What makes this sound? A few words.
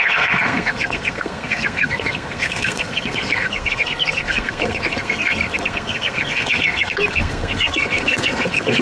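chicken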